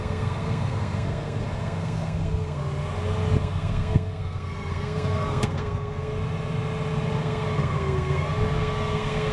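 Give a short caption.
Hitachi Zaxis 350 excavator's diesel engine running under load with a steady hydraulic whine as it digs coal and swings to load a dump truck.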